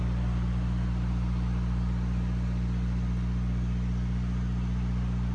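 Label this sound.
truck engine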